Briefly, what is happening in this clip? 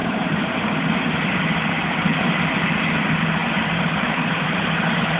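Massey Ferguson 4355 tractor and the SIP Tornado 80 harvester it works with, running steadily: an even, unbroken engine and machinery noise.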